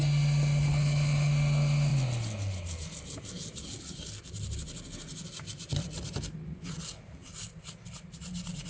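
A few clicks as a brush is dipped into a pump-top solvent dispenser, while a steady machine hum falls in pitch and stops about two seconds in. Then a brush scrubbing a circuit board, in quick strokes toward the end.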